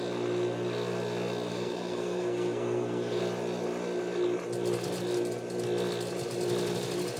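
Juki industrial sewing machine's motor humming steadily, with a run of rapid stitching through layered fabric strips about halfway through, lasting around three seconds.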